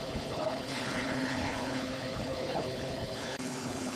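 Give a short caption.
Table saw ripping a board.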